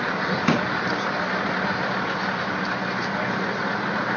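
Steady running of the large front loader's diesel engine as it tows the dead Big Boy steam locomotive along the track, with one sharp click about half a second in.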